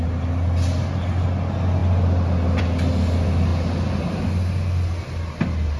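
Heavy truck engine running with a steady low drone, with a few sharp clicks, the sharpest about five and a half seconds in.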